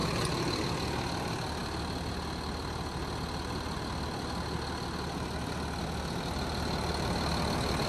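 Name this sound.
truck engine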